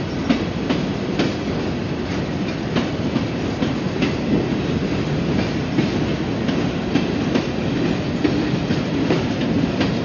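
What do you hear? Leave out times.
Empty steel coal hoppers of a CSX freight train rolling past: a steady rumble of steel wheels on rail, with a continuous clickety-clack of wheels over rail joints.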